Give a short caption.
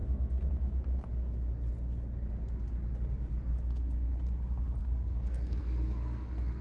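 A Volvo FM420's 13-litre six-cylinder diesel engine idling with a steady, low rumble.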